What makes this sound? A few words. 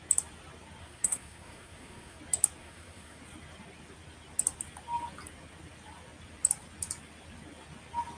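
computer mouse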